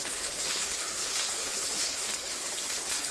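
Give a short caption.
Steady sizzling and crackling from an electric tabletop grill, where garlic potatoes fry in oil in the reservoir with freshly added water boiling off.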